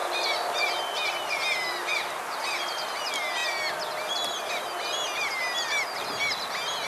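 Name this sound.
bird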